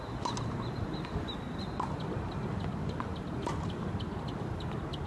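Tennis rally: a racket hitting a tennis ball three times, about a second and a half apart, the first and last hits sharper and louder than the middle one from the far end of the court.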